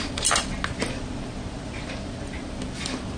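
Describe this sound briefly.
Light metallic clicks of small watchmaker's hand tools being handled at the open watch.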